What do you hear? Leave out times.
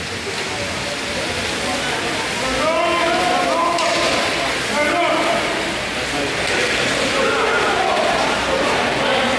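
Spectators talking in an echoing indoor pool hall.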